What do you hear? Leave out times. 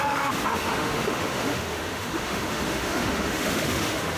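Sea waves washing against shoreline rocks, with wind on the microphone.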